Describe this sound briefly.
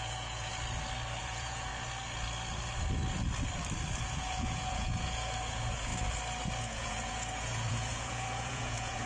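Tractor engine running steadily under load as it pulls a disc harrow through dry soil.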